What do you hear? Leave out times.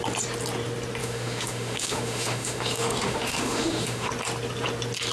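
Close-miked chewing and lip smacking of syrup-soaked pancakes: many irregular wet clicks, with a steady faint hum underneath.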